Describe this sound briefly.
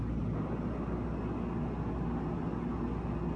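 Steady whooshing hum of a running fan, holding an even level with a low drone underneath.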